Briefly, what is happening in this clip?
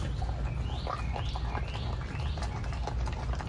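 Pit bull chewing a whole raw chicken, with irregular crunches and clicks of teeth on bone.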